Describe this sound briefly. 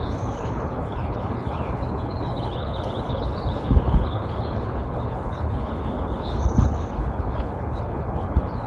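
Outdoor ambience: a steady low rumble with small birds chirping faintly throughout.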